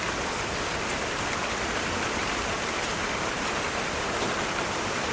Rainstorm, Armstrong Ave
Rainstorm heard through the window - Armstrong Ave, Heaton, Newcastle-Upon-Tyne, UK